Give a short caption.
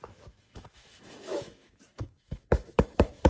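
Hands wrestling a tight-fitting hardcover book out of its slot in a cardboard box set.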